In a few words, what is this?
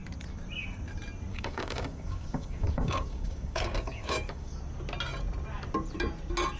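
circular saw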